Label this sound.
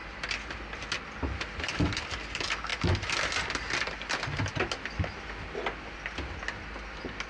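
rustling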